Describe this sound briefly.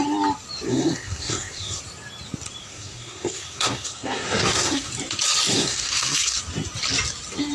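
Chickens clucking, with small birds chirping.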